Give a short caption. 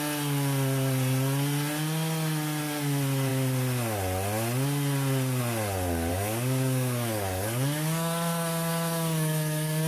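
Stock Husqvarna 359 two-stroke chainsaw with a 36-inch bar cutting very hard oak at full throttle. The engine's pitch mostly holds steady.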